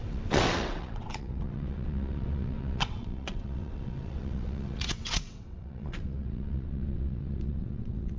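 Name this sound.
gunshot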